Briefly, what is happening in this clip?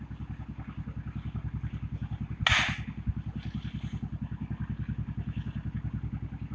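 Engine running with a steady, even low throb.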